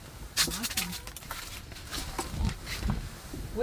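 Scattered clicks and rustles of a short ice-fishing rod and reel being handled just after a fish is landed. A voice starts near the end.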